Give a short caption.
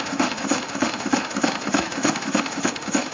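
Home-built diaphragm Stirling engine running, its crank and displacer linkage clattering in a fast, even rhythm.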